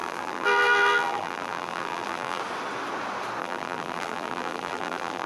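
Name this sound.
road traffic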